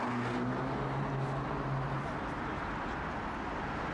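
Steady city road traffic noise from cars passing below, with one vehicle's engine humming at a steady pitch for about the first two seconds.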